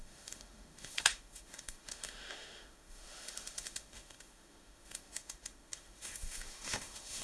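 Paper being handled: soft rustles with scattered light clicks and taps from a folded instruction leaflet and card.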